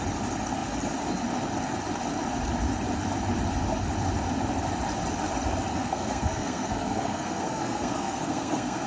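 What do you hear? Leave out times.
Steady rush of flowing canal water, an even noise without pitch.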